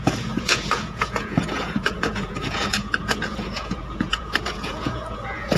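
Steel tyre levers clicking and knocking against a 70cc motorcycle's spoked wheel rim in irregular sharp strikes as the tyre is worked off the rim.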